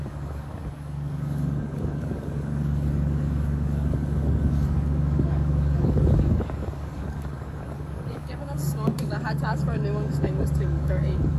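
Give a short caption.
Motorboat engine running with a steady low drone under rushing wind and water noise as the boat travels.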